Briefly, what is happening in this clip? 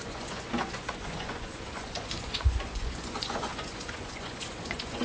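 Rain pattering during a thunderstorm.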